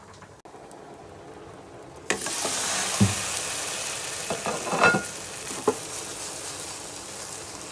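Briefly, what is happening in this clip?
Egg, zucchini and carrot omelette frying in a non-stick pan.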